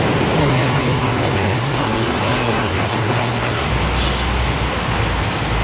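Steady high-pitched insect drone over a constant noisy outdoor background, with a low rumble building in the second half.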